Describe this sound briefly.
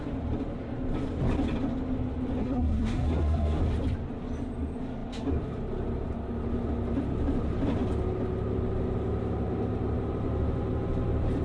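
Cummins Westport ISL G natural-gas engine of a Daimler Orion VII CNG transit bus running under way, its note shifting a few times as the bus speeds up and eases off. Scattered short knocks and rattles come through over the engine.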